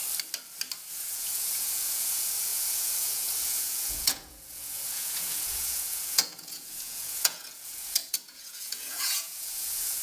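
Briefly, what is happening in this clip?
Bolinhos de chuva dough balls deep-frying in oil over medium heat in an aluminium pan: a steady sizzle that dips briefly several times. Short clicks and scrapes of a metal spoon against the pan come through the sizzle.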